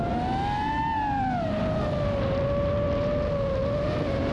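FPV quadcopter's electric motors and propellers whining: the pitch rises over the first second, then falls and holds nearly steady as the throttle eases, over a steady rush of air noise.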